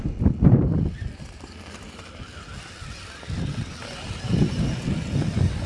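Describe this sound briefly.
Brushless electric RC rock crawler climbing rock, its motor and gears giving a faint steady whine.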